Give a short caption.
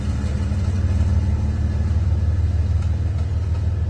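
Diesel freight locomotives passing at close range, their engines giving a steady low drone.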